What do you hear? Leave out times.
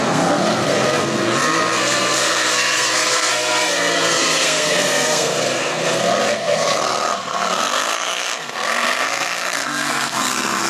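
Racing lawn mowers' small engines revving hard, two or more at once. Their pitch rises and falls over and over as they speed up on the straights and lift through the corners.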